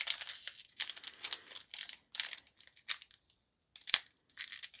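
Foil wrapper of a Pokémon trading card booster pack being torn open and crinkled by hand, in irregular bursts of crackling with a sharp crack about four seconds in.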